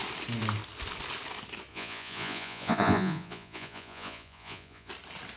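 Thin plastic carry bag crinkling and rustling in irregular bursts as it is handled and wrapped around a jar.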